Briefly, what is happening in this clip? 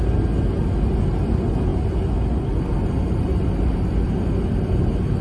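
Mazda RX-8's twin-rotor engine and road noise heard from inside the cabin while driving.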